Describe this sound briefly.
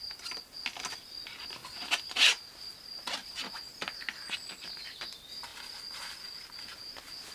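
Leather being cut on a plastic cutting mat with a rotary cutter and a steel ruler: scattered taps and knocks with a few short scraping runs. A steady, high insect trill carries on underneath.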